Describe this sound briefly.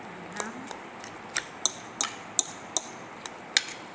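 Metal spoon mixing chopped eggplant salad in a bowl.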